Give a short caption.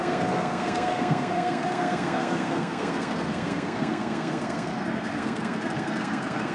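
Steady running noise heard inside a city transit bus at highway speed: engine and road drone, with a faint whine that slowly drifts down in pitch.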